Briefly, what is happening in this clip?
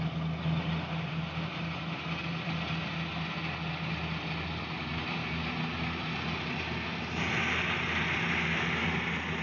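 Daedong combine harvester's diesel engine running steadily while it harvests rice, a constant low engine hum with a mechanical hiss from the working machinery over it.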